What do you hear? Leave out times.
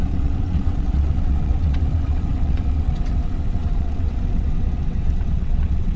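A classic MG sports car's engine running steadily at low speed, heard from inside the cabin as the car rolls slowly along, with a deep rumble.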